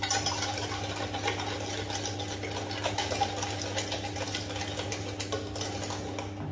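Wire whisk beating an egg mixture in a stainless steel saucepan: rapid metal clicking and scraping against the pan, stopping shortly before the end.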